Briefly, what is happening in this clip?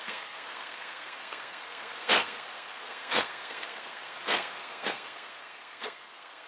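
Steady rain falling on a tarp stretched over open roof framing, with about six sharp taps spread through it.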